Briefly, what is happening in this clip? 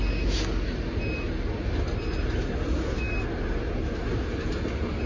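Fire engine's diesel engine running with a steady low rumble, heard from inside the cab as the truck drives.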